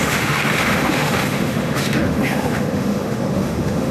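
Steady, even running noise of a motorboat's engine.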